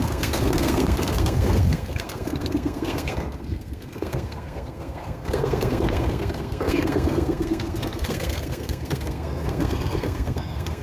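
Homing pigeons at a loft cooing low in several separate spells, with wings flapping as birds take off from the cage.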